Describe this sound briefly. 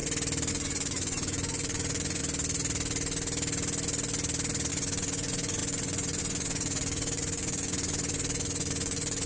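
Outrigger boat's engine running steadily under way, a loud constant drone that holds one pitch throughout.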